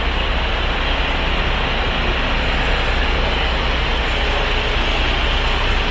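MAN TGX 26.440 tractor unit's turbo common-rail diesel engine idling with a steady low rumble.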